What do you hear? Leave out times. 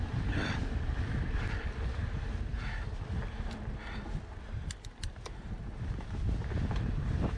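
Wind buffeting the microphone over the rumble of a Trek Stache hardtail's plus-size tyres rolling on dirt singletrack, with knocks and rattles from the bike over bumps.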